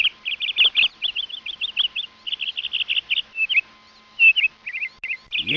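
Birds chirping: a fast, dense run of short, high chirps that thins out briefly about three and a half seconds in.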